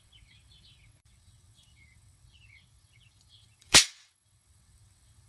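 A single loud, sharp crack about three and a half seconds in: a high-voltage spark discharge as a bank of three charged microwave oven capacitors is shorted.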